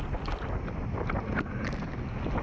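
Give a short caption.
Heavy wind buffeting the camera microphone over the rush of water under a Starboard Isonic slalom windsurf board planing at speed across chop, with frequent short splashes and slaps of spray throughout.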